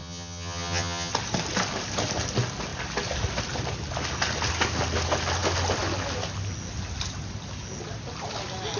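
Shallow sea water lapping and trickling against a rocky shore: a dense crackle of tiny splashes. A low hum swells from about three and a half to six and a half seconds in.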